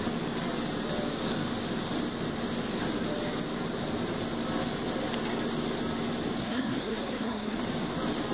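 Steady hiss and roar of a hot kitchen range: skirt steak strips and onion sizzling in a pan over a high gas flame, with a steady low hum underneath.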